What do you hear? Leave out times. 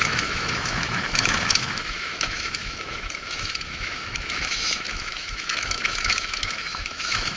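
Mountain bike rolling fast down a dry dirt and loose-gravel trail: steady tyre noise over the ground, with the chain and frame rattling and clattering over bumps.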